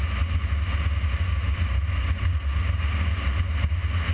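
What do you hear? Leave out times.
Motorcycle riding steadily at speed, its engine drone buried in a heavy, even rumble of wind on the bike-mounted microphone.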